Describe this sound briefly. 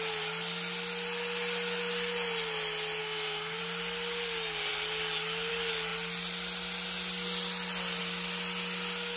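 Angle grinder fitted with a sanding disc running continuously, sanding a round wooden dowel pressed against the spinning pad.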